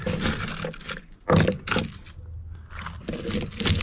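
Costume jewelry being sorted by hand in a wooden jewelry box: metal beads, chains and earrings clicking and rattling against each other and the box, in several short clattering moments.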